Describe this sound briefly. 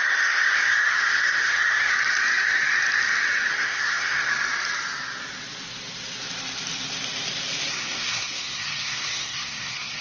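N gauge model trains running.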